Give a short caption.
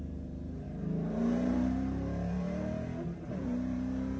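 C5 Corvette's V8 heard from inside its stripped cabin on an autocross run, the revs climbing and falling again and again as the car accelerates, shifts and slows between corners.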